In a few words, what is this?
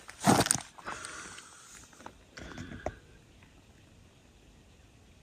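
footsteps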